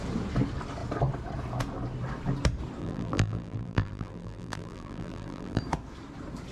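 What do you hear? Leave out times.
Butcher's cleaver chopping bone-in goat meat on a round wooden chopping block.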